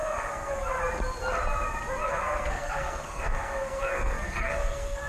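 Hunting dogs baying and yelping together, several overlapping drawn-out calls without a break: hounds giving tongue while running game on a wild boar hunt.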